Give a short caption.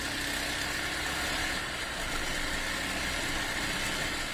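Honda XR250 single-cylinder four-stroke motorcycle engine running under way, its pitch drifting gently up and down, under a steady rush of wind and road noise.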